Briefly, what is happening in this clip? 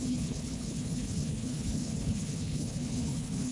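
Compressed-air paint spray gun hissing steadily while a coat of paint is laid on car body panels.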